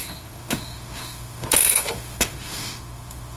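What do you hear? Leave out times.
Hand work on a motorcycle's bodywork and fittings: irregular knocks, clicks and rattles of tools and parts being handled, with a few short scrapes.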